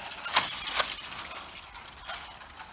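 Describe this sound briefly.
Level crossing barrier raising.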